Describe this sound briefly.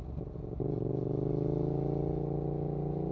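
Yamaha XSR700's 689 cc parallel-twin engine running under way.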